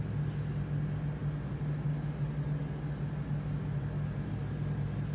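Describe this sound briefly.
A steady low machine hum with an even hiss over it, unchanging throughout.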